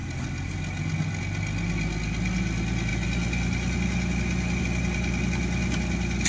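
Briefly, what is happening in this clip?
Mack MR garbage truck's engine idling.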